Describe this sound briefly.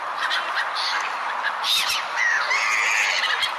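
A flock of gulls calling: many short, harsh cries overlapping and coming in quick succession, over a steady background noise.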